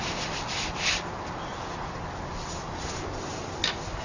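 A sponge rubbing over flagstone and fresh mortar joints in repeated, irregular scrubbing strokes. The mortar is being sponged smooth and cleaned.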